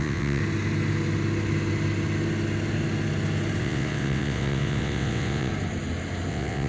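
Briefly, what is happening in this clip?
John Deere 6150R tractor's six-cylinder diesel engine running steadily under load while pulling a plough through the field.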